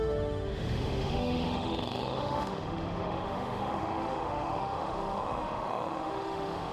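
Audi RS6 Avant's twin-turbo V8 accelerating away, its engine note rising steadily in pitch and fading near the end as the car recedes.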